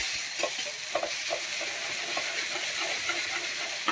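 Ginger-garlic paste sizzling in hot oil in a steel pan, stirred with a metal ladle that scrapes and clinks against the pan, with a louder clatter near the end.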